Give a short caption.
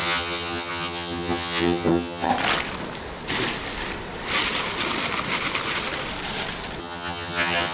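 Scattered knocks and clinks of kitchen work, with pots, bowls and utensils being handled, over steady background noise.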